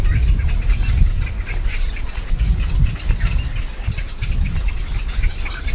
梅花湖, Dongshan Township - Birds and Duck
Tourist, Tourist Scenic Area, At the lake, Birdsong, Duck calls, White egrets
Sony PCM D50+ Soundman OKM II
27 July 2014, 11:55